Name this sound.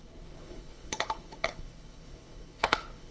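spoon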